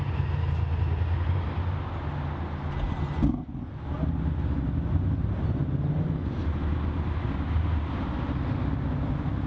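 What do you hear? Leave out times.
BMW M4 F82's twin-turbo inline-six idling steadily through its quad exhaust.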